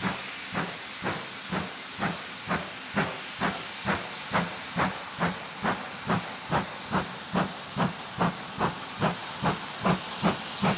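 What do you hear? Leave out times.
GWR Large Prairie 2-6-2T steam tank locomotive No. 4110 pulling a train.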